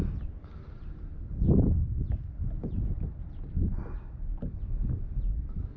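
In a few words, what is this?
wind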